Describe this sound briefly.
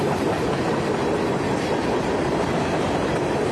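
Freight train cars rolling past at close range: a steady, loud rumble of steel wheels with rhythmic clickety-clack over the rail joints.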